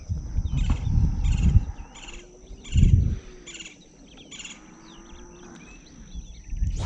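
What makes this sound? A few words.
birds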